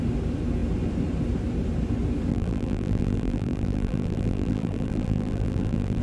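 Freightliner Cascadia semi-truck's diesel engine running at low speed, a steady low rumble with a constant hum, heard from inside the cab.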